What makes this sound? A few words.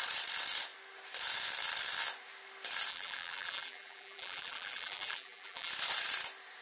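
welding arc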